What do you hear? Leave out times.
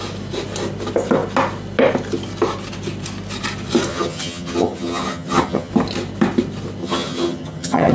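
A coffee-maker carafe being scrubbed inside with a sponge over a stainless-steel sink. Irregular knocks, clatter and rubbing come from the carafe against the sink and the utensils.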